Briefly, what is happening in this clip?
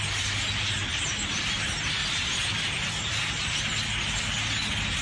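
A large flock of birds calling all at once from the trees, a dense, steady chatter with no pauses.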